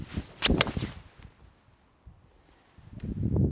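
A golf driver swishing through the downswing and striking a teed ball with a sharp crack, about three-quarters of a second in, the ball struck slightly off the toe. Near the end, a low rumble of wind on the microphone.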